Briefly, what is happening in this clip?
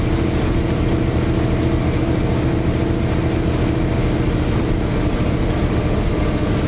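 NovaBus LFX transit bus with its Cummins ISL9 diesel engine running steadily under way, heard from inside the passenger cabin along with road noise.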